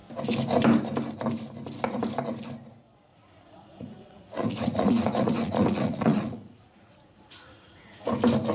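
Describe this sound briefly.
Cylindrical grinding stone (nora) rubbed back and forth on a flat stone slab (shil), grinding garlic, onion and green chilli into a paste.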